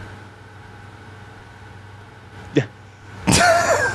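A lull in a spoken conversation: faint steady background hiss, a brief click near the end, then a short, sharp burst of noise just before talk resumes.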